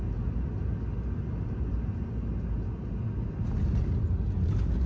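Boeing 717 cabin noise during landing: a steady low rumble that grows louder about three and a half seconds in, with a short spell of rattling, as the jet touches down hard and rolls out on the runway.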